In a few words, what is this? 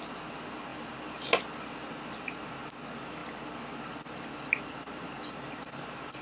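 piezo buzzer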